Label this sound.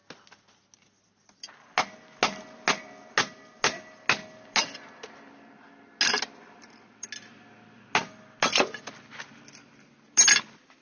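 hammer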